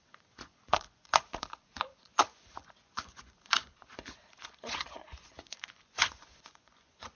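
Slime being squeezed and pulled by hand, giving irregular sharp pops and clicks, sometimes several close together.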